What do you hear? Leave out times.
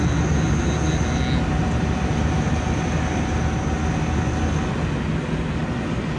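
Steady engine and road noise inside a car's cabin while driving at a steady speed.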